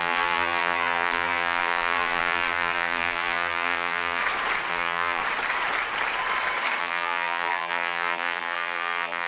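Audience applauding steadily, easing off a little toward the end.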